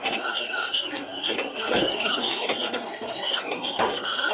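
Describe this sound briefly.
Peregrine falcon chicks giving a run of repeated, high, squealing begging calls during a feeding.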